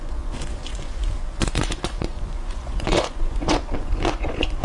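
Crisp-coated ice cream bar cracking and crunching as it is bitten and chewed: a run of sharp crackles, with louder cracks around one and a half to two seconds in and again from about three seconds on.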